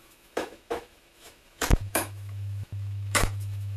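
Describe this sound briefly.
Connector clicks as XLR and USB plugs are handled.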